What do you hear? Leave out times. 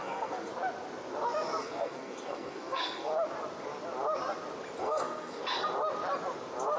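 A flock of Canada geese honking almost continuously, many short overlapping calls from birds on the water.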